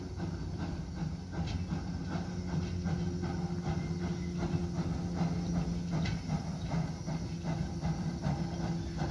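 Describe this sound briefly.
Steam locomotive of the Baie de Somme tourist railway running with hissing steam and a fast regular beat, growing steadily louder as it approaches.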